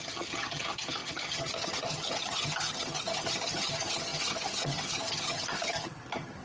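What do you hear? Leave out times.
Wire whisk beating pancake batter in a plastic bowl.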